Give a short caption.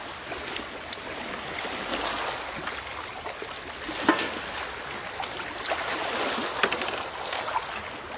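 Seawater pouring in a thin trickle from a metal bucket through a plastic funnel into a glass bottle, over small waves washing on the stones that swell louder now and then.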